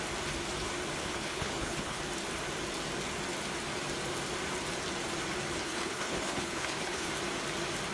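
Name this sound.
rain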